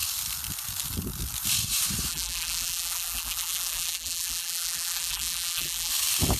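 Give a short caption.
Small plastic beads rattling and pouring against each other as hands plunge into and stir a bowlful of them: a dense, steady clatter, with low thumps as the hands push in.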